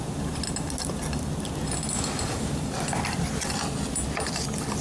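Small metal chain being handled, its links clinking lightly now and then. The sharpest click comes a little over four seconds in.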